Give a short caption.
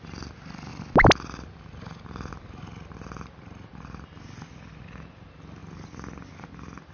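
A black cat purring steadily while being petted.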